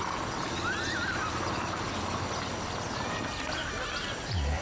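Outdoor rural ambience with birds chirping and calling now and then, and a single low thump near the end.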